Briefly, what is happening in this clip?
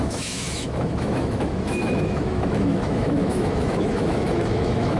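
Diesel locomotives of a Norfolk Southern first-responders training train rolling slowly past, engines running with a steady low drone.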